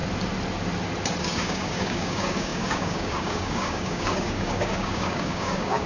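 Spiced masala sizzling and crackling in a hot pan as curd is stirred in, with the clicks of a spoon against the pan, from about a second in. A steady low hum runs underneath.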